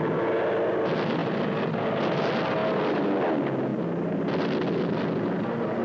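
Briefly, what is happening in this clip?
Aircraft engine running in flight.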